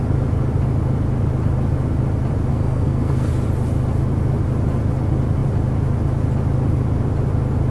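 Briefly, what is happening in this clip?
Diesel engine of a Nissan Diesel KL-JP252NAN city bus, heard from inside the cabin, running steadily at an even pitch.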